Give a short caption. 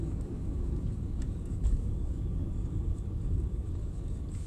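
Car cabin sound while driving: a steady low rumble of engine and road noise, with the engine note drifting up and down as the car changes speed.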